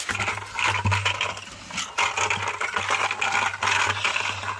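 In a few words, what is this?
bucket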